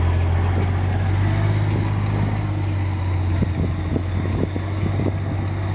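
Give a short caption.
Amphibious Combat Vehicle driving past and away, its engine giving a steady low drone.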